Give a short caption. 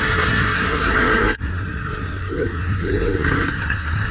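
2014 KTM 250 EXC-F dirt bike's single-cylinder four-stroke engine revving up and down under changing throttle while riding a rough track, with a steady rush of wind and rattling from the bike over the bumps.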